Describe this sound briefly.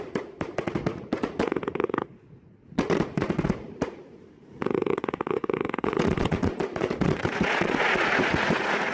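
A 260-shot consumer firework cake firing volley after volley: rapid launch thuds and bursts with dense crackling.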